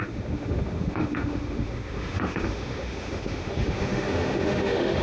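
E-bike hub motor wheel lifted and struck down onto a wooden block three times, each knock followed quickly by a lighter rebound knock, driving the motor's side cover plate home onto its housing.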